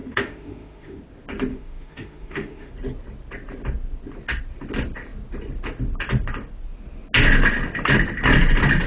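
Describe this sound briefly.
Clicks, taps and knocks of a metal Moen cartridge puller being screwed onto a Moen 1222 shower cartridge's stem and adjusted against the valve body.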